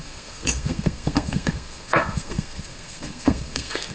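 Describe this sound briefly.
Light clicks and scrapes of small steel parts worked by hand: an Allen wrench turning a grub screw and jam nut in the cast-iron body of a super spacer. The ticks are scattered.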